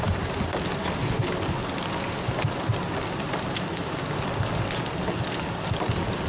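Light rain pattering with irregular, scattered sharper taps of drops landing close by.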